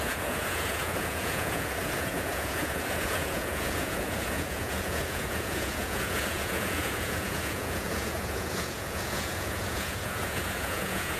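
Freight train cars, covered hoppers and tank cars, rolling steadily past close by: the continuous noise of steel wheels running on the rails.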